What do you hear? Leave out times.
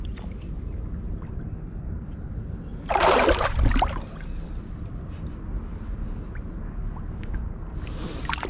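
Shallow water splashing and sloshing as a small bream is released by hand.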